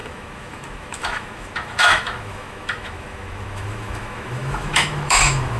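Sharp metallic clicks of an Allen key working a brass fitting on a BBQ gas regulator held in a steel bench vise. One loud click comes about two seconds in and two more close together about five seconds in, with fainter taps between.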